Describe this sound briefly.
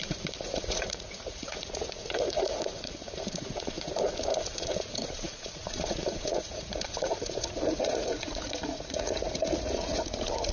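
Underwater sound picked up by a submerged camera: water sloshing and bubbling around the housing over a steady hum.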